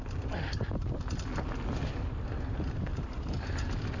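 Wind buffeting the microphone over the rumble of mountain-bike tyres rolling on a rough dirt trail, with frequent short clicks and rattles from the bike as it rides over the bumps.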